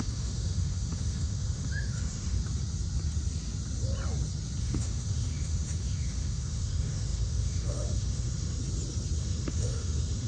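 Outdoor ambience: a steady low rumble under a constant high insect hiss, with a few short bird chirps scattered through.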